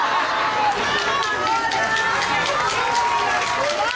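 Audience clapping and calling out, the claps growing thicker from about a second in.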